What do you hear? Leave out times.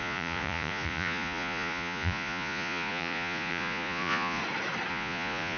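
Steady, even background rushing noise with a few soft low thumps.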